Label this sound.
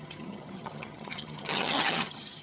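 clatter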